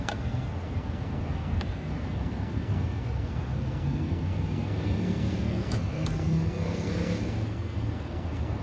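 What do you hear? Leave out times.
Steady low rumble of street traffic, with a few sharp clicks as the juice machine's clear plastic pick-up door is pulled open and the cup taken out.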